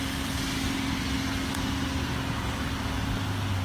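A single sharp click a little under two seconds in as a golf club strikes the ball on a chip shot. A steady low hum runs underneath.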